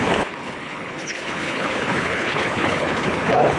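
Steady outdoor ambient noise, an even wash, with a faint high chirp about a second in and two brief louder sounds near the end.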